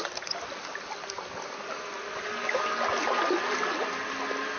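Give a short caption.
Shallow stream water trickling.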